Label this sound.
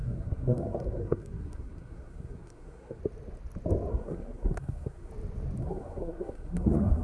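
air bubbles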